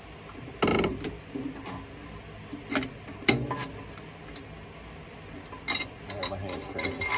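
Sharp metal clicks and knocks of a hook spanner wrench, levered on a pipe extension, catching and turning the threaded adjusting collar of a rear coilover to lower it. A few separate strikes, with a quicker cluster near the end.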